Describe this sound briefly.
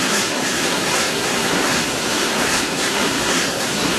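SN FM200 stand-up pouch packaging machine running as it fills and seals almonds into pouches: a steady mechanical clatter of many fast clicks.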